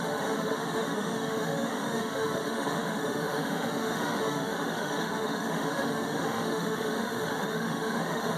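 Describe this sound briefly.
Steady machine hum and fan-like rushing from running lab equipment, with a constant low tone and no change in pitch or level.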